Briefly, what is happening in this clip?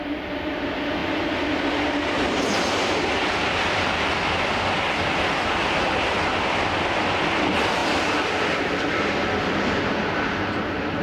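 A train passing close by.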